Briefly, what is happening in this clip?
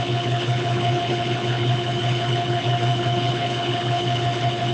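Metal lathe running steadily while turning a ductile iron workpiece, with a steady mechanical whine of several tones.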